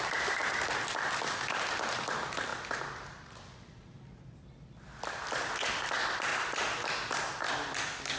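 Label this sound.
audience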